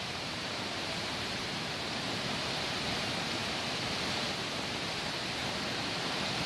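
Steady roar of a fast, muddy river in flood, its torrent of water rushing past without a break.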